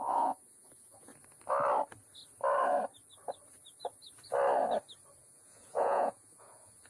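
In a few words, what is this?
chicken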